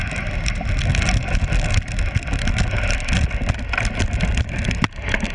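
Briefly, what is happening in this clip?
Dogsled moving fast over packed snow: a steady low rumble and hiss from the runners, with small knocks and rattles from the sled.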